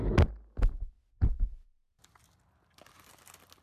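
A mini FPV quadcopter crashing through pine branches: three hard knocks and a rough clattering over about a second and a half as it tumbles, then the sound cuts off suddenly. Faint rustling follows.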